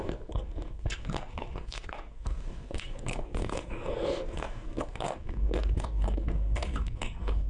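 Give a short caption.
A person biting and chewing frozen chocolate-coated dessert balls, with a dense run of crisp crunches and clicks as the frozen chocolate breaks.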